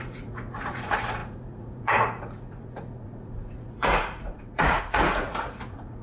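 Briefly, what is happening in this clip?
Knife chopping through blue crab shells to halve the crabs: a few soft taps.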